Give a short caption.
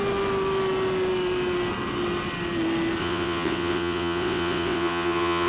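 Superbike's inline-four engine running hard at speed.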